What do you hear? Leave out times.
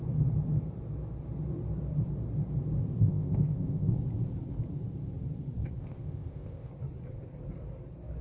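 Low, steady rumble of a car driving along a paved street, engine and road noise heard from inside the car.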